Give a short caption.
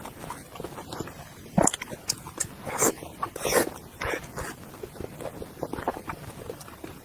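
Close-miked eating sounds: irregular smacks, clicks and chewing as a slab of red-braised pork is bitten and chewed.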